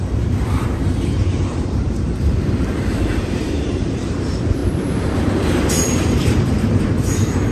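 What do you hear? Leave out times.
Double-stack intermodal well cars rolling past: a steady, loud rumble of steel wheels on rail that swells and eases as the cars go by, with a few brief higher-pitched wheel sounds now and then.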